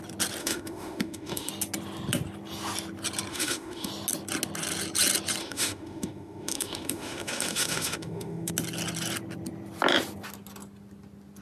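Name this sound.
cap screws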